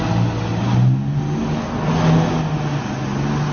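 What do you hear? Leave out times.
Fire engine's diesel engine pulling away under acceleration. Its pitch climbs and drops back several times as the automatic transmission shifts up through the gears.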